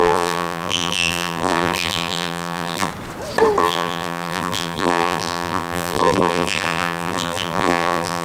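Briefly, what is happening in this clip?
Tennis rally on a hard court.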